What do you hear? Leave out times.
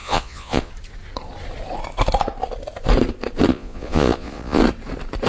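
Hard clear ice being bitten and chewed right at a lapel microphone.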